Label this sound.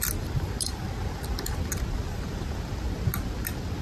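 lock pick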